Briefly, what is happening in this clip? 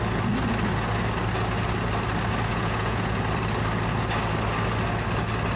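Heavy machinery engine running steadily, an even hum that does not change.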